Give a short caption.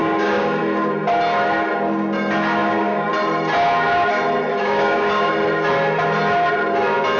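Church bells cast by the Causard foundry of Colmar, tuned to F, A-flat, B-flat and C, swinging and ringing together heard close up inside the belfry. They make a loud, continuous peal of overlapping strikes that never pauses.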